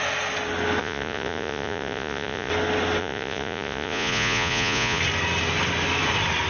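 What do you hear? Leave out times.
Antonio Carraro SRH 9800 tractor running under load while its PTO-driven mera forestry mulcher shreds brush and saplings.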